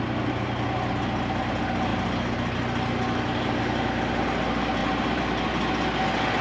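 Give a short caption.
An engine idling steadily, growing gradually louder.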